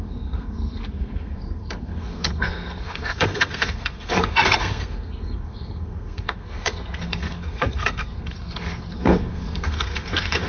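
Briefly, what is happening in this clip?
Scattered taps, knocks and clicks of a level and hand tools against lead flashing and roof tiles as the step flashings are marked out.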